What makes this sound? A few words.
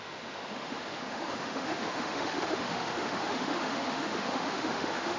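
creek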